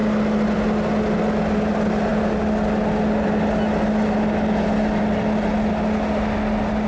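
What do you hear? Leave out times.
Class 50 diesel locomotives, with English Electric 16-cylinder engines, running under power: a loud, steady drone with two held tones.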